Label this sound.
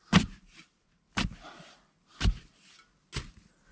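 shovel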